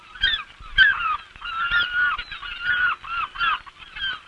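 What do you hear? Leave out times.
A flock of birds calling.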